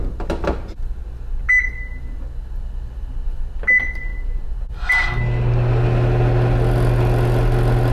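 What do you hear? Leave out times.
Microwave oven being set and run: three short keypad beeps.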